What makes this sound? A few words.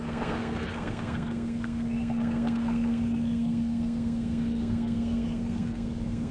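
paddle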